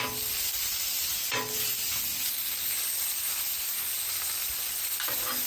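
Raw chicken strips sizzling in oil on a hot Blackstone flat-top griddle as they are pushed off a bowl with a metal spatula. Three sharp knocks with a brief ring sound from the spatula: one right at the start, one about one and a half seconds in, and one near the end.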